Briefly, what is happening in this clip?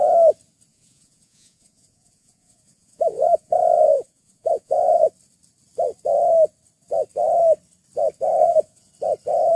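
Spotted dove (terkukur) cooing.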